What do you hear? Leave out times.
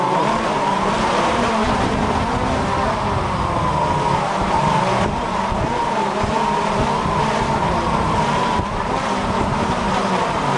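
DJI Phantom FC40 quadcopter's motors and propellers whining, heard through its onboard camera, with several pitches wavering up and down as the motor speeds shift. Wind rumbles on the microphone underneath.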